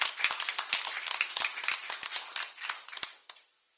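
Applause from a small group of people clapping, thinning out and stopping about three and a half seconds in.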